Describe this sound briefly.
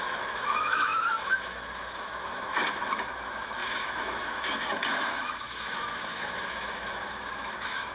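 A few knocks and clicks.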